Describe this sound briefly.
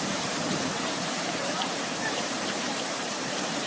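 Fast-flowing floodwater rushing steadily, the even hiss of a swollen river in spate.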